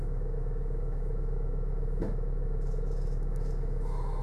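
Steady rumble of a New Routemaster diesel-electric hybrid double-decker bus heard from inside on the upper deck, with a single knock about two seconds in and a short tone near the end.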